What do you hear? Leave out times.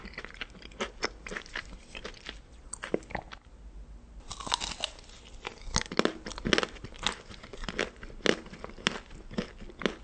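Close-up crunching and chewing of a chocolate ice cream cone: the hard chocolate coating and crisp wafer cone crackle in a dense run of sharp clicks as it is bitten and chewed, with a few louder bites.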